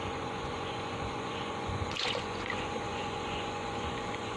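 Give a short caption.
Hand moving through shallow water in a plastic bucket of dwarf snakehead fish: faint small splashes and clicks.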